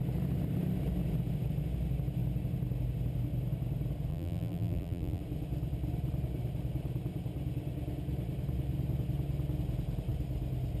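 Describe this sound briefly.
2004 Harley-Davidson Sportster 883's air-cooled V-twin engine running steadily at low speed, a deep rumble.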